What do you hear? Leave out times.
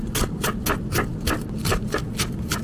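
Kitchen knife cutting half a cabbage on a wooden cutting board: three separate heavy chops.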